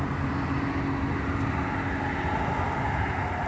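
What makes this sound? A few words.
vehicle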